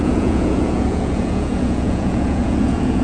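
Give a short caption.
2020 Mercedes-Benz GLB 250's turbocharged 2.0-litre four-cylinder idling in Park, heard from inside the cabin as a steady low hum.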